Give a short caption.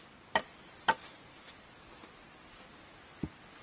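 Wood being struck with a hand tool, as in chopping.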